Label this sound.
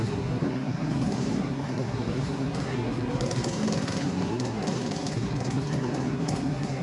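subway train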